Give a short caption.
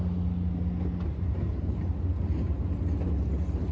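Diesel locomotives at the rear of a passing passenger train: a steady low engine drone that grows louder as they come alongside. Wheels click over the rail joints throughout.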